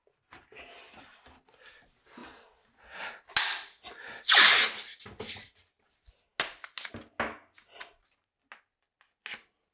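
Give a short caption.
Green painter's tape being pulled off the roll in ripping strips and pressed down by hand onto a cabinet face frame, with rustling and small clicks in between.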